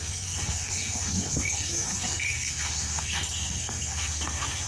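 Steady high-pitched insect chirring with a faint even pulse, with a few small knocks and rustles.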